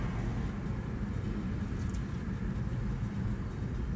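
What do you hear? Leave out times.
Steady, low road and engine noise heard from inside a car's cabin while it drives along a highway.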